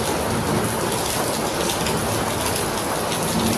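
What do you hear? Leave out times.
Steady rain falling, with a few louder individual drop taps scattered through it.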